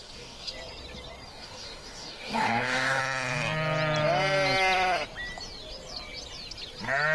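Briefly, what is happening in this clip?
Animal calls.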